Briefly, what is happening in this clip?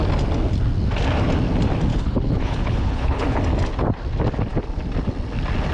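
Wind rushing over an action camera's microphone during a fast mountain-bike descent, with the bike rattling and clattering over rough trail throughout.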